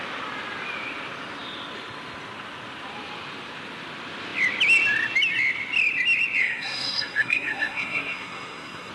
berlin, amsel - antwort von meinem bruder auf bonn altstadt, amsel, juni 2003